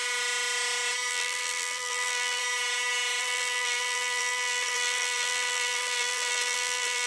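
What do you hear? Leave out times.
Electric scroll saw running steadily, its blade cutting a wooden board: an even, high-pitched motor whine over the rasp of the blade.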